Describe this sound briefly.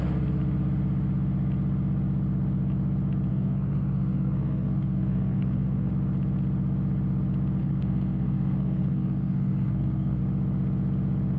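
Turbocharged Subaru WRX flat-four running through a catless 3-inch downpipe and 3-inch cat-back exhaust, heard right beside the tailpipe while driving.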